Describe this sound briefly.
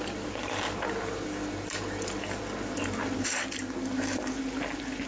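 Close-up eating sounds of fish-sauce-pickled blue swimming crab: wet sucking and smacking as the meat is drawn from the legs, with scattered sharp cracks of shell.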